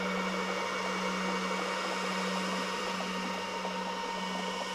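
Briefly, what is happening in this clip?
Power supply of a four-cell PEM hydrogen electrolysis generator running with a steady hum and hiss, with faint irregular ticking from oxygen bubbling up through the water reservoir.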